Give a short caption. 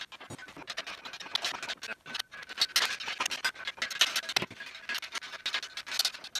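Metal hardware being worked by hand on a steel engine hoist.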